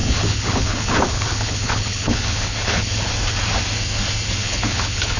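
Steady background hiss and low hum, with faint scuffs and a few light knocks from a cloth rag wiping down a lawnmower's plastic deck and engine cowl.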